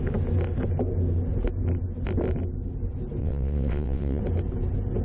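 Steady low rumble of wind and road noise on the microphone of a camera mounted on a moving road bike, with scattered irregular ticks and clicks.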